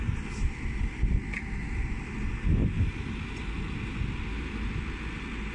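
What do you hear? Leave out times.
Caterpillar backhoe loader's diesel engine running steadily at close range as the hydraulic arm holds and adjusts the bucket, with wind rumbling on the microphone.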